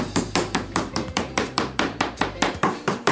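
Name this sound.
meat mallet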